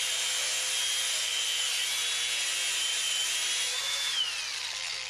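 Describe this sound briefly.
Cordless angle grinder running under load, grinding a part held in a bench vise: a steady high whine over harsh grinding noise that starts suddenly.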